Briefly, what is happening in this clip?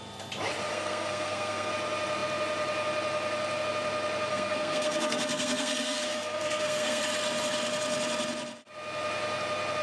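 Metal lathe running: a steady gear whine over the motor hum as the spindle turns.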